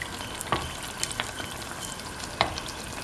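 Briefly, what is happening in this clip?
Semolina pancake batter shallow-frying in hot oil in a pan.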